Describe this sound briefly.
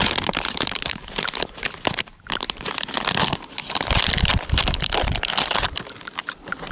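Plastic packet crinkling and crackling on and off as it is pulled out of a backpack pocket and handled.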